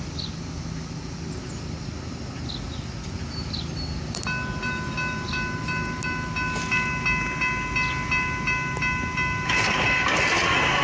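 Norfolk Southern diesel freight train approaching, its low rumble growing steadily louder. About four seconds in, a high ringing warning signal starts abruptly and pulses several times a second. Near the end the train noise swells sharply as it draws close.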